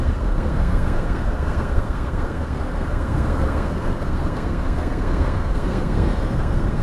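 Motorcycle on the move along a highway: a steady, unbroken rumble of engine, tyre and wind noise.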